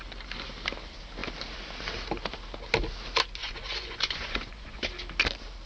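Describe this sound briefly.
Scattered clicks, knocks and rustling from handling inside a car's interior, over a steady low hum.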